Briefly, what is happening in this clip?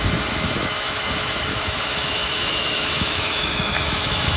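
Battery-powered Hurst hydraulic rescue tools running: a steady motor-and-pump whine as the cutter's jaws work.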